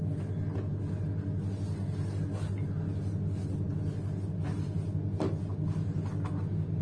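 Hands kneading and rolling a lump of dough into a long log on a floured wooden board: soft rubbing and light taps, with one sharper click a little before five and a half seconds in, over a steady low hum.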